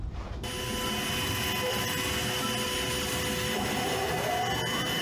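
DIY 5-axis CNC router running, starting about half a second in: a steady machine noise with a high whine that holds its pitch. From about halfway through, fainter tones rise and fall as the head moves.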